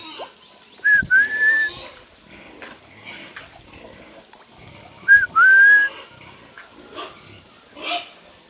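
Two loud two-note whistles about four seconds apart, each a short note followed by a longer one that rises slightly and then holds.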